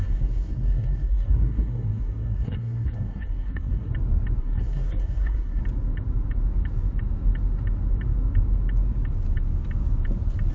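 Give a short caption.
Steady low rumble of the car's engine and tyres inside the cabin.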